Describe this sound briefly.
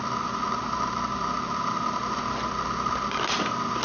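Blu-ray disc pressed onto the centre hub of its plastic case.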